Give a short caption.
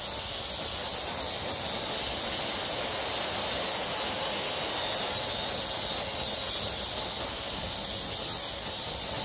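Angle grinder with a flap disc sanding a weathered wooden board, running steadily with a high whine.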